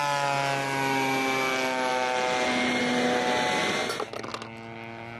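The single-cylinder two-stroke gas engine (DA-50) of a giant-scale RC P-51 Mustang runs at high throttle on a fly-by, its pitch falling slowly as the plane passes and moves away. About four seconds in, the sound drops sharply quieter and settles to a steady, lower drone.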